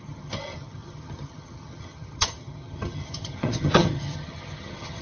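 A few scattered clicks and knocks: a sharp click about two and a half seconds in, then a louder run of bumps and rubbing a second later, over a faint steady background.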